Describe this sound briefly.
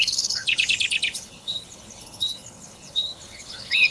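Several songbirds singing and calling.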